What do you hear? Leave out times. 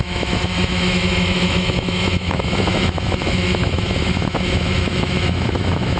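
Multirotor drone's electric motors and propellers buzzing steadily, heard from the camera it carries, with light wind noise; the pitch shifts up and down a few times as it manoeuvres.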